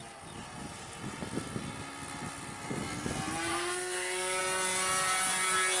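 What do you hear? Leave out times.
Evolution 15cc two-stroke gasoline engine turning a 13x6 APC propeller on a radio-controlled Hangar 9 Ultra Stick, buzzing in flight.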